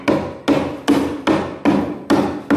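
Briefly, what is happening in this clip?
Hammer driving nails into the edge of plywood boards.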